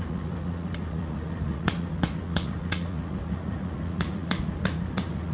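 Sharp plastic clicks from a pink toy doctor-set instrument worked by hand: two runs of four clicks, about three a second, a little over a second apart, with a few faint clicks before them.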